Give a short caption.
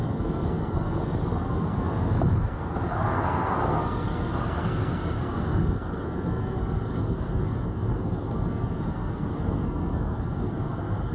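Steady road and tyre rumble with engine hum inside a car's cabin at motorway speed.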